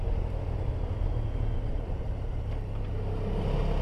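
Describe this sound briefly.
Motorcycle engine running under way, with steady wind rush on the bike-mounted microphone.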